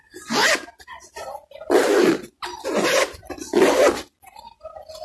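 Backpack zipper being pulled back and forth in about five short strokes. The slider has just been squeezed tight with pliers so that it closes the teeth again.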